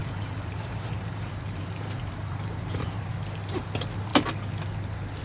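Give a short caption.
Boat engine running with a steady low drone as the boat moves along.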